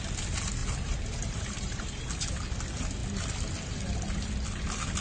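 Water running and trickling steadily.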